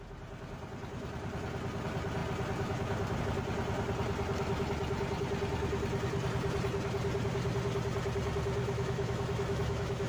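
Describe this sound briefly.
Fishing boat's inboard engine running steadily, heard on board, with a steady whine over the engine drone.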